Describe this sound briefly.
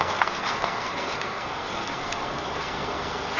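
Bag awning being rolled out and handled by hand over steady background noise.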